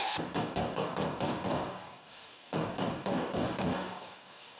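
Small hammer tapping on the steel trunk lid around the wing holes: two quick runs of sharp metallic taps, about six a second, with a pause of about a second between them.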